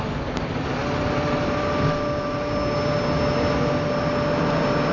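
Bus engine and road noise heard from the front of the cabin, steady, with a faint high whine held from about a second in.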